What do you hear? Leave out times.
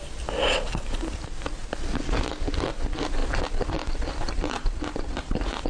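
Close-miked biting and chewing of a frozen ice-cream bar.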